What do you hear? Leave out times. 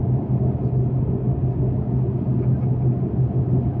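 Airbus A330-200 cabin noise while taxiing.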